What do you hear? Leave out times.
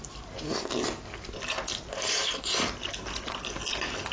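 Close-miked eating sounds of noodle soup: wet slurping of kalguksu noodles and broth, with chewing between. Several short, louder slurps stand out.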